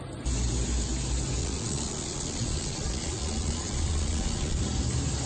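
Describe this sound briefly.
A steady low hum.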